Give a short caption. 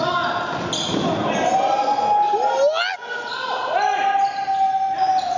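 Live basketball game sound in a gym hall: a ball bouncing on the hardwood floor amid players' raised voices, echoing in the large room.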